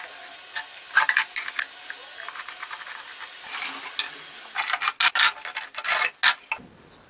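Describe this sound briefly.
Light taps and clicks of wood and a small metal hand tool as the wooden top is fitted onto a mandolin body and worked around its edge.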